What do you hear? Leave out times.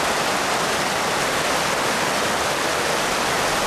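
Mountain river rushing over rocks: a loud, steady wash of running water with no breaks.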